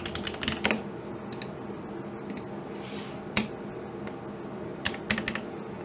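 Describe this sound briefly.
Computer keyboard typing, faint.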